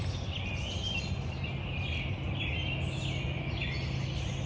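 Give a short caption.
Dawn chorus: several songbirds singing and calling over one another without a break, over a steady low rumble.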